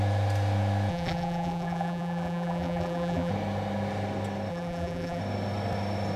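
Steady low mechanical hum with several overtones, dropping slightly in level about one and a half seconds in.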